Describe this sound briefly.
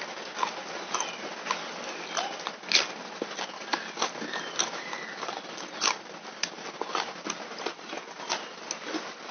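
Wet, irregular clicking and smacking of a mouth chewing raw fish, with lip smacks.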